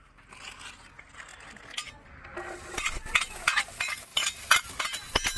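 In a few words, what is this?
frying pan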